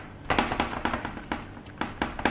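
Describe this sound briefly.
Plastic-gloved hand rubbing seasoning into raw chicken.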